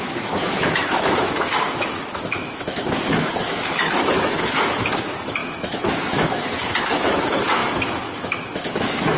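Automatic case packer running: plastic gallon jugs clunking and rattling through the lanes and conveyor, with repeated knocks from the machine's mechanism in a steady clattering din.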